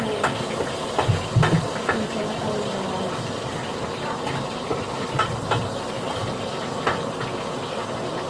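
Cooking utensil clicking and scraping against a pan of frying food, in sharp irregular clicks over a steady hiss.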